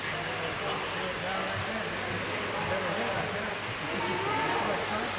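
1/10-scale RC sprint car motors whining, the pitch rising and falling about every two seconds as the cars run down the straights and slow for the turns of a dirt oval, over indistinct background chatter.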